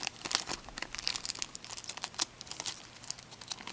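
Crinkling and tearing of a Pinnacle Mint hockey card pack's foil wrapper as it is torn open and peeled back: a fast, irregular run of crackles.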